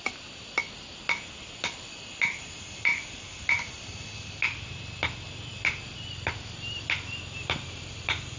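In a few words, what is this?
clicks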